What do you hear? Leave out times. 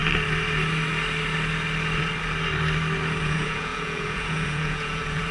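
Skid steer engine running steadily under hydraulic load while its firewood-splitter attachment is worked, the level swelling and easing a little. A few sharp knocks.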